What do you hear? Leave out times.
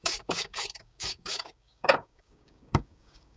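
Ratcheting wrench clicking as nuts are tightened onto the bolts of a homemade welding magnet, in fast runs of clicks that stop and start.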